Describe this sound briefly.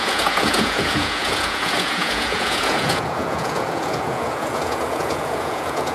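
Model railway train running past on the track: the motor hums and the wheels click rapidly over the rail joints.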